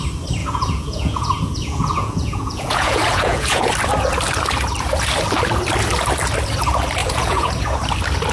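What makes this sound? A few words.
water splashing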